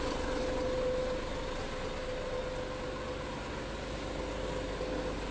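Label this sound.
diesel engine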